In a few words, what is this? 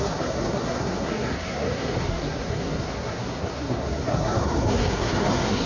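ocean waves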